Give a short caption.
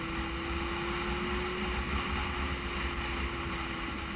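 Motorcycle engine running at steady cruising revs under heavy wind rush.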